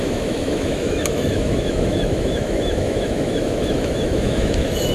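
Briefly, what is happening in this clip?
Churning water of a dam's outflow with wind on the microphone, a steady rush.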